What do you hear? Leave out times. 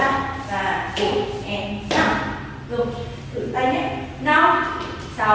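Mostly a woman speaking, with the thuds and taps of dance steps on a wooden floor.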